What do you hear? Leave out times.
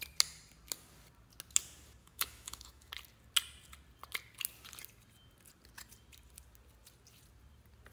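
Glittery slime squeezed by hand out of a pink bear-shaped plastic container, making irregular sharp clicks and crackles.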